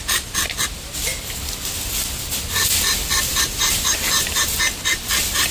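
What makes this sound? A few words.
tapping knife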